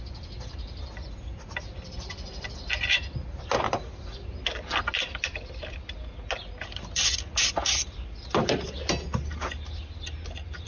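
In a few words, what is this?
ratchet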